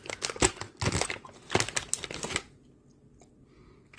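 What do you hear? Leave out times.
Plastic Haribo Happy Grapes gummy bag crinkling as a hand rummages inside it for a gummy.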